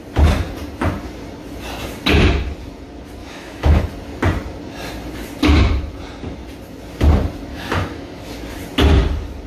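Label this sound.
box jumps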